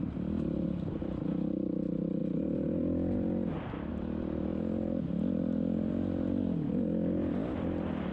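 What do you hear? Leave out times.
Dirt bike engine running under way on a rough trail, its pitch rising and falling as the throttle is worked, with a few knocks and rattles from the bike over the ground.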